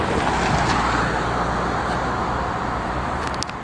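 A car passing on the road, its tyre and engine noise loudest at first and then slowly fading. A couple of light clicks near the end.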